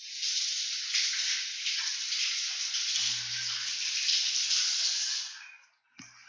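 A loud, steady hiss lasting about five and a half seconds, then after a brief break a softer hiss near the end.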